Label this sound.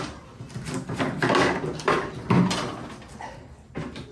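snowblower panel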